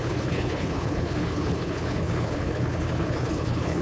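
Chicken strips sizzling steadily in hot oil in a wok, frying toward browning.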